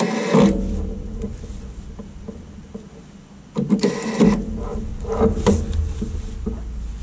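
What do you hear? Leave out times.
Work noise from inside a computer chassis.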